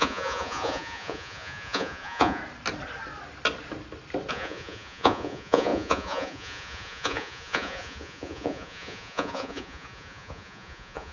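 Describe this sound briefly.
Metal spatula stirring and scraping pork rib pieces around a steel wok over high heat, the meat sizzling loudly in the oil.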